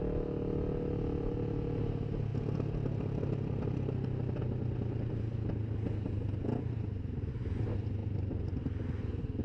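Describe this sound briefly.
Kawasaki Vulcan 500's parallel-twin engine running loud through open drag pipes.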